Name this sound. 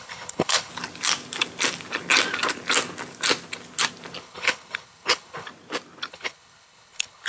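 chewing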